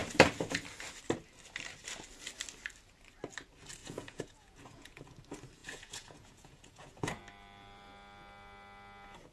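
Scattered handling clicks and rustles. About six and a half seconds in there is a click, and the pool pump's electric motor hums steadily for about two seconds without starting, then cuts off: the motor is still seized and stalls when powered.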